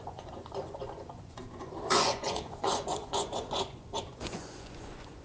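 Small plastic bottle of tubeless tyre sealant squeezed into a fat-bike tyre through the valve stem with its core removed: irregular creaks, clicks and squirts of liquid, the loudest about two seconds in.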